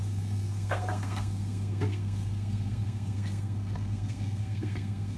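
Steady low electrical hum with an even hiss over it, and a few light clicks about a half and one and a half seconds in as rigatoni are handled in a glass bowl.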